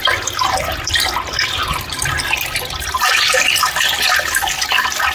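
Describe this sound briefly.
Hands squeezing and rubbing barley-malt powder in water through a plastic sieve.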